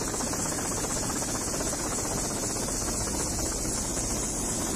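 Helicopter running on the ground, a steady loud mix of high engine whine and rotor noise.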